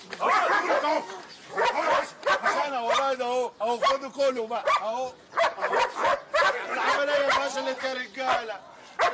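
Dogs barking and yelping amid men's wordless yells and cries during a scuffle, in a loud, continuous run of short cries with a few longer drawn-out ones near the end.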